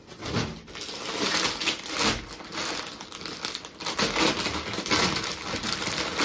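Clear plastic garment packet crinkling as a packed suit is handled and unwrapped, an irregular rustle with several louder crackles.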